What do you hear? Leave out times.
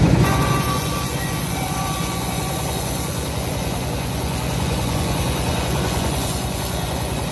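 Engine-driven homemade bandsaw mill running steadily, the engine's hum under the hiss of the band blade cutting teak. The cutting hiss fades and returns a few times as slabs are fed through.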